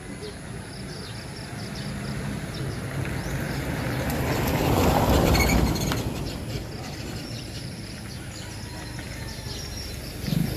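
A motor vehicle passes by, its noise swelling to a peak about five seconds in and then fading. Another engine sound rises near the end.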